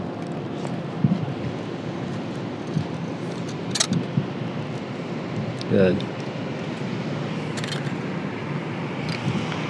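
City street ambience: steady traffic noise with some wind. A sharp click comes about three and a half seconds in, and a short voice sound about five and a half seconds in.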